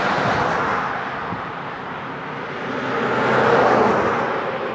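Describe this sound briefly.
Federal Signal 2001-130 outdoor warning siren sounding the attack signal.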